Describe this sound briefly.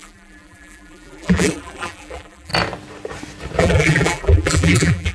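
Steel parts of a Bosch GSH 11 E demolition hammer's front end clinking, knocking and scraping as it is taken apart by hand.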